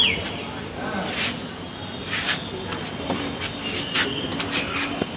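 Birds chirping: a curved, whistled chirp right at the start, then short sharp high chirps scattered through, over a faint steady background.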